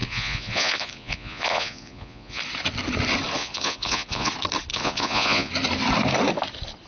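Water squirted from a hand spray bottle onto a rock, several short hisses, after a few sharp clicks of stones knocking on riverbed gravel.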